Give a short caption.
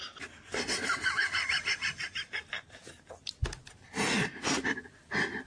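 A man laughing hard in long stretches of rapid, high-pitched pulses.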